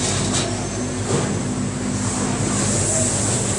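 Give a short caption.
Puffed corn snack production line machinery running: a loud steady motor hum with a constant high whine and a few short knocks.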